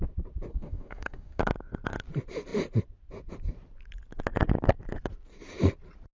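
A small dachshund-type dog sniffing and snuffling right at a handheld microphone held to its nose, giving close, irregular puffs of breath mixed with clicks and rubbing from the microphone.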